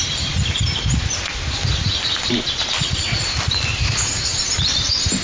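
Birds chirping and calling in short, high, quick notes over an uneven low rumble of thumps, the sound of caught white birds being held by the wings and flapping.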